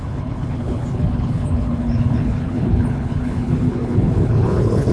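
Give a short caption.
Road traffic close by: car and motorbike engines running around a busy junction, over a steady low rumble.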